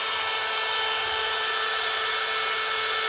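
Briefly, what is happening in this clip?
Parkside PALP 20 A1 cordless 20 V air pump running steadily, blowing air into an inflatable paddling pool.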